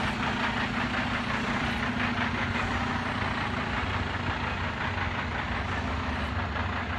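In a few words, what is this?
truck engine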